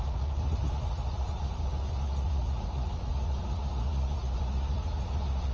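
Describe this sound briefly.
Mercedes-Benz 280SE 4.5's V8 idling steadily through a new stainless steel exhaust with no exhaust leaks heard, warming up after a month of sitting.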